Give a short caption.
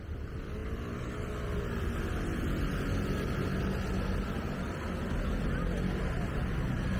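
Road traffic.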